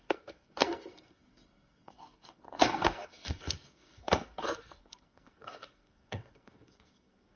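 Cardboard box being opened by hand: a series of knocks, scrapes and rustles as the lid and flaps are pulled back. There is a longer scraping rustle about two and a half seconds in.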